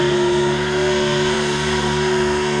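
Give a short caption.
A pickup truck's engine pulling a weight-transfer sled at a truck pull.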